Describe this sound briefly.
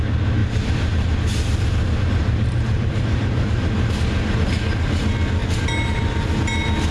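Diesel locomotives of a CSX freight train running past close by, a steady deep engine rumble with the wheels on the rail.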